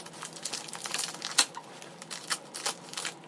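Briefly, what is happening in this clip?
Plastic packaging crinkling and rustling as a padded mailer is opened and a bag of string lights is handled, in irregular sharp crackles.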